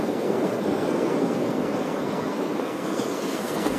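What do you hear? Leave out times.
Sea waves washing over shoreline rocks in a steady surf rush.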